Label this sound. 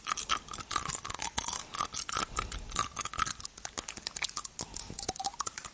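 teeth tapping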